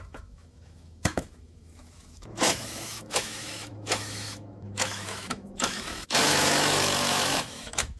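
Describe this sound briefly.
A power drill running in short bursts.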